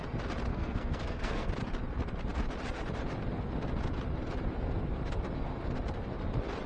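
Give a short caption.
Heavy wind buffeting on the microphone of a camera on a motorcycle riding at speed, with the bike's engine running steadily underneath.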